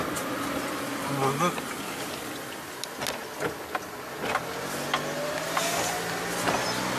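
Steady noise inside a moving car, with several sharp clicks of handling in the middle and a faint whine rising slowly in pitch over the last couple of seconds.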